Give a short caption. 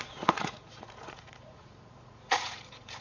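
Bark-chip potting medium scooped with a plastic trowel and tipped into a clear plastic orchid pot.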